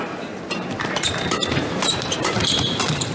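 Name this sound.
badminton rally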